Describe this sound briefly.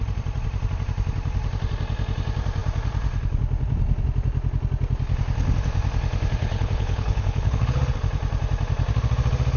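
Sport motorcycle engine running on a gravel road, with the crunch of tyres on loose gravel and wind on the helmet-mounted microphone. The engine note steps up and down a few times as the throttle changes.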